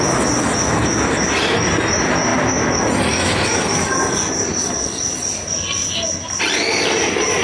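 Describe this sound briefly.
Toy remote-control car's small electric motor whirring in a few short runs, with a steady, high, pulsing chirp throughout.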